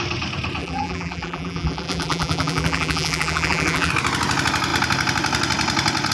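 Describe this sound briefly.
Diesel engine of a power tiller hauling a loaded trolley, running loud and close.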